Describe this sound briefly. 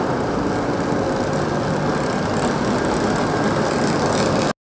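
Porsche 918 Spyder rolling slowly, with a steady hum and hiss.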